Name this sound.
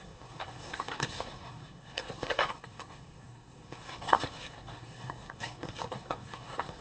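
torch lighter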